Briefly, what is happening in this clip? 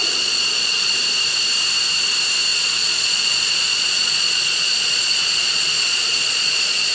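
F-15E Strike Eagle jet engines running on the ground at idle: a steady, high-pitched turbine whine over a loud hiss.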